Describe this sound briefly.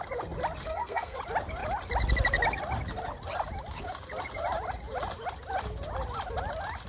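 A flock of birds at a feeding spot chattering softly, with many short overlapping calls going on continuously.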